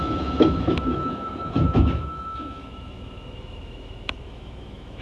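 Sliding doors of a Fukuoka City Subway 1000-series car closing after the door chime, with a knock and then a heavier thump about two seconds in. A sharp click follows, then a short burst of noise near the end as the train is about to pull away.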